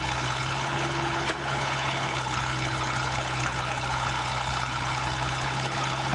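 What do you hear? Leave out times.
Crawler excavator's diesel engine running steadily as it works, its pitch shifting a little as it loads sand.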